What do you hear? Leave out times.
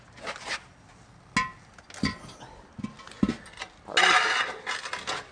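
Heavy metal engine parts being handled and set down: a string of knocks and clinks, with scraping and rubbing as they are slid into place.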